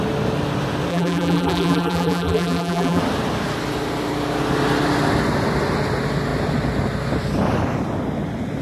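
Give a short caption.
Stone-crushing plant running: crusher and conveyor machinery making a loud, steady grinding drone with a low hum.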